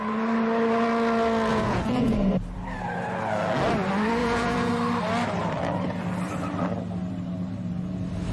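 High-performance car engines running hard, their pitch rising, holding and falling as the cars accelerate and pass, with abrupt breaks where the shots change.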